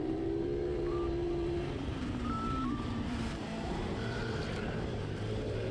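Several small-displacement racing motorcycles running through an S-curve, their engine notes steady at first, dropping about halfway through, then climbing again as the riders accelerate.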